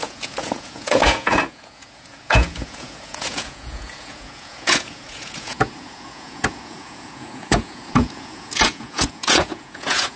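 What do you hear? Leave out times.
Bamboo poles and hand tools knocking and clicking as a bamboo fence is put up.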